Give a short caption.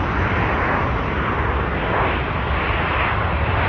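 Twin-engine widebody jet airliner landing: a steady jet-engine noise as it comes in on approach and flares over the runway.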